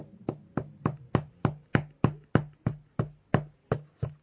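Scissors tapped over and over against the hard shell of a hollow chocolate Easter egg, an even run of sharp knocks about three a second. The shell is hard and is not cracking.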